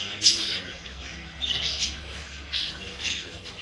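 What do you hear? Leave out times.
A flock of small cage birds chirping and squawking together, short high calls overlapping throughout.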